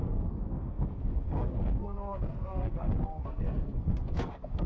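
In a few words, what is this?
wind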